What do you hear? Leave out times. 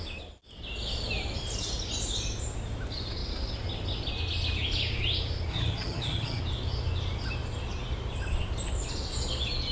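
Several songbirds chirping and trilling over a steady low rumble.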